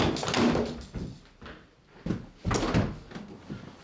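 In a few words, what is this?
door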